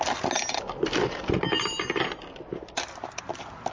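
Small metal tool clicking and clinking against a skateboard wheel's axle nut as the nut is loosened and taken off, with a few short metallic rings. The clicks come thickest in the first three seconds.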